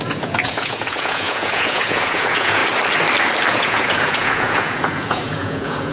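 Audience applauding, many hands clapping together, fullest around the middle and thinning near the end.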